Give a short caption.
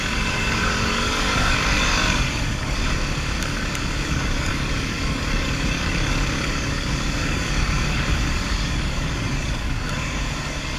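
Yamaha WR250R's single-cylinder four-stroke engine running as the dirt bike is ridden along a trail.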